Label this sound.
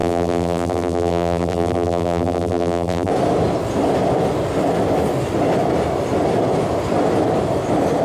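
freight train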